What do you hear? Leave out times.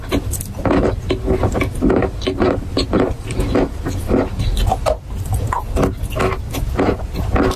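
Close-miked chewing of chalk: dense, irregular crunching and crackling in the mouth as the pieces break up.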